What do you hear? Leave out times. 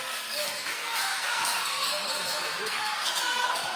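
Basketball game sounds echoing in a gym: a ball bouncing on the hardwood court amid overlapping voices of players and spectators.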